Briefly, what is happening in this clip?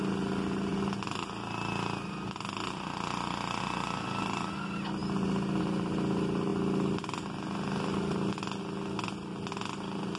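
Small garden tractor engines running in mud.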